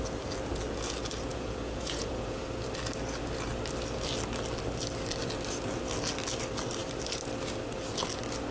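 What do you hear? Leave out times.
Spatula stirring and scraping a thick batter in a small glass bowl: soft, irregular scrapes and light ticks against the glass.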